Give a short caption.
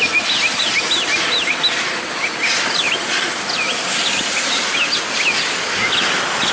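Small birds chirping in a quick series of short rising chirps over outdoor background noise.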